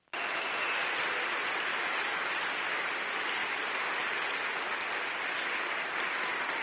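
Studio audience applauding, starting suddenly about half a second in, holding steady, and tapering off near the end.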